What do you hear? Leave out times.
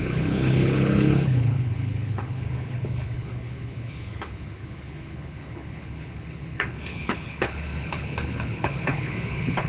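Hammer nailing pallet-wood boards of a table frame.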